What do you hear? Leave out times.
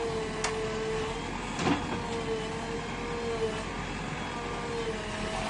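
JCB 3DX backhoe loader's diesel engine running steadily, its pitch wavering slightly.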